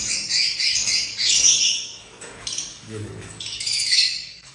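A small caged bird, of the kind that bites, calling harshly over and over as it is grabbed by a gloved hand. The calls ease off briefly partway through, then come loud again near the end.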